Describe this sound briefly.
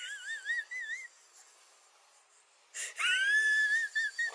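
High-pitched, wheezing laughter from a person, in two bouts.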